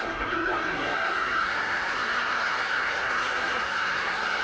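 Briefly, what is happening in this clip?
Suzuki GSX-R600 race bike's inline-four engine at high revs, heard from onboard, its pitch sliding down and back up again and again with throttle and gear changes through the corners.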